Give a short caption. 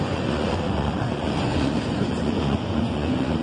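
Double-stack intermodal freight cars rolling past, wheels rumbling on the rails.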